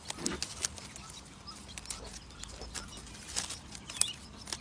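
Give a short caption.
Irregular light clicks and rustles of dry, yellowing leaves being plucked and stripped by hand from a ta-ko (Thai persimmon) bonsai; the leaves come away with almost no force. A few low bumps come in between.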